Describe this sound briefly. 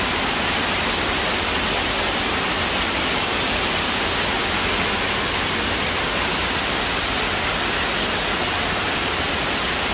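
A steady, even rushing hiss with no rhythm or pitch.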